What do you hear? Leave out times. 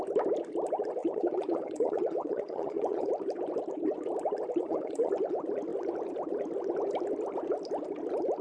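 Air bubbles rising through aquarium water, bubbling steadily and densely with many small pops.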